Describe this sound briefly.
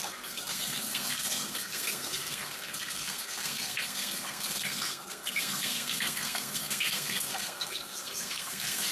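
Handheld shower head spraying water onto clothing and splashing into a bathtub: a steady hiss of running spray.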